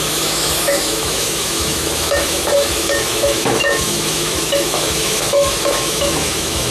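Chopped onion, tomato, ginger-garlic paste and green chillies sizzling in hot oil in a coated kadai, stirred with a wooden spatula that taps against the pan again and again. The sizzle cuts off suddenly near the end.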